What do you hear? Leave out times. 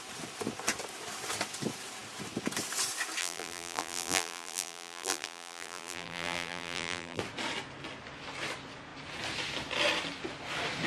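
Scissors cutting through packing tape and cardboard on a box, with sharp snips and scraping strokes. Later comes a stretch of rustling as plastic wrapping is handled and pulled off the packed item.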